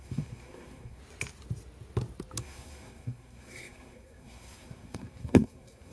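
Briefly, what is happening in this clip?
Scattered light clicks and knocks of parts and tools being handled at a scooter engine on a workbench.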